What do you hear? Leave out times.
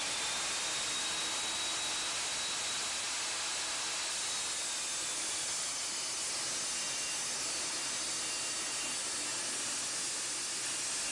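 Benchtop table saw ripping a wooden board stave lengthwise: the saw starts abruptly with a high whine that drops lower as the blade bites into the wood and stays down through the long cut.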